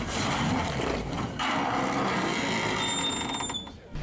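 Rally car going off the road, its engine and the rush of the car sliding through grass and crops heard as a dense, noisy racket. The sound changes abruptly partway through and drops away shortly before the end.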